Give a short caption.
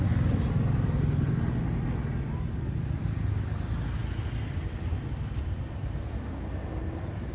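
Road traffic on a city street: car and motorbike engines passing, with voices in the background.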